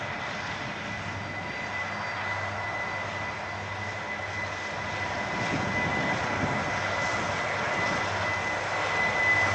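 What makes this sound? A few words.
freight train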